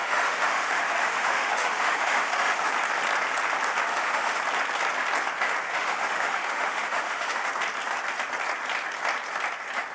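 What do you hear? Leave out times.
Audience applauding.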